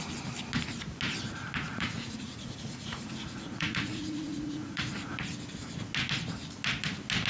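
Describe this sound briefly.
Chalk writing on a blackboard: irregular sharp taps and short scratches, some in quick clusters, as each letter is struck and drawn.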